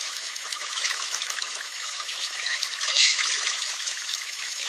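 Water rushing and trickling along the hull of a small sailboat under way, a steady hiss.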